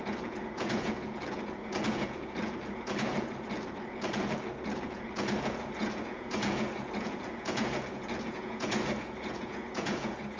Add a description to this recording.
werkhalle - kettenherstellung - maschine 05, aufnahme mit direktmikrophonie stereo, soundmap nrw - social ambiences - sound in public spaces - in & outdoor nearfield recordings